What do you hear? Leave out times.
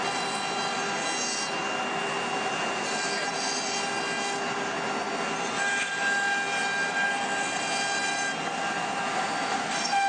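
The spindle of a 1325 CNC router whines steadily as its bit engraves a board.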